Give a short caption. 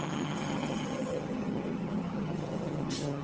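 Electric suburban train moving past along the platform, close by, with a steady hum.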